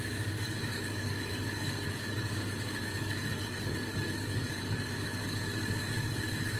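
Steady low machine hum with thin high whining tones above it, running evenly without change.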